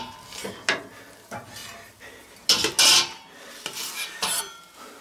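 Wooden spatula scraping and stirring pieces of fried chicken around a stainless steel pot, in a string of irregular scrapes. The louder strokes come at the start, around three seconds in and again a little later.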